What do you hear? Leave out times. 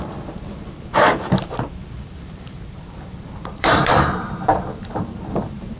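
Plastic wheel assemblies snapping onto the wire frame of a Whirlpool lower dishwasher rack, with clicks and knocks of the wire rack being handled.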